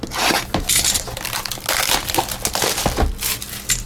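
Plastic shrink wrap on a trading card box being slit with a box cutter and pulled off, crinkling and tearing in a run of bursts, with one sharp click about two seconds in.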